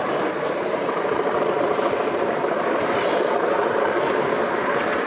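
O gauge model train, a diesel locomotive hauling a rake of coaches, running past along the track with a steady running noise.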